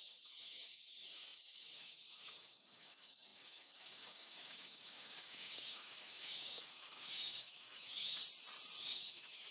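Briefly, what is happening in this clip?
Dense daytime chorus of cicadas.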